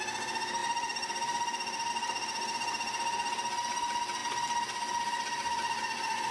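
Electric stand mixer whipping cheesecake batter, its motor whining high and steady. The pitch rises just at the start, then holds.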